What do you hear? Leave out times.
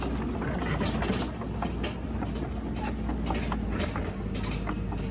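Komatsu D31PX crawler bulldozer's diesel engine running steadily, under a clatter of short knocks and scrapes from the machine working.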